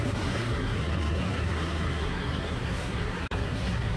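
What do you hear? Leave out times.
Steady street ambience: a low rumble of traffic.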